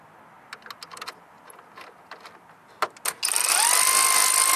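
A few faint handling clicks, then about three and a half seconds in a cordless power tool with a socket extension starts up. Its motor whine rises quickly and holds steady as it drives a sensor-mounting screw into the plastic grille, with a slight dip in pitch near the end.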